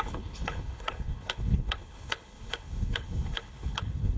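Chef's knife dicing pickled gherkins on a wooden cutting board: a steady run of sharp knife strikes against the board, about two and a half a second.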